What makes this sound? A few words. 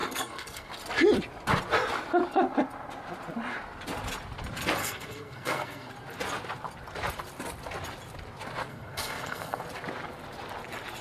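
footsteps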